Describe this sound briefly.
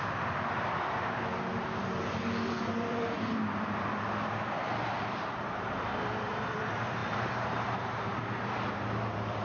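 Road traffic: motor scooters and cars running along a multi-lane road, a steady wash of engine and tyre noise.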